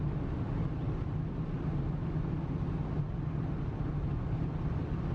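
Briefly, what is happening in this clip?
Steady rumble of a car driving at highway speed, heard from inside the cabin: tyre and engine noise.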